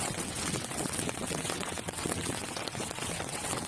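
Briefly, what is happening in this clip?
Rain falling: a steady, even hiss scattered with many small drop ticks.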